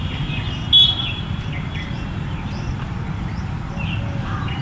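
Outdoor ambience: small birds chirping in short, scattered calls over a steady low background rumble, with one sharp, louder sound about a second in.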